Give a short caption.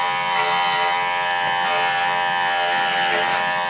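Cordless electric animal clippers running with a steady buzz as they trim angora rabbit wool close to the skin.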